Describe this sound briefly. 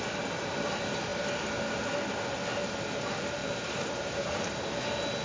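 Steady whirring hum from a Lionel O-scale model train, with a few faint high steady tones running over it.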